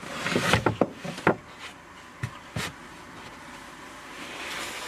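Campervan rear seat frame being pulled forward to make the bed: a few knocks and clunks in the first second and a half, and one more about three seconds in.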